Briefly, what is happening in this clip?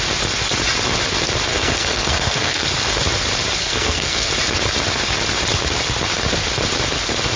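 Steady rain pattering on an umbrella and on wet pavement.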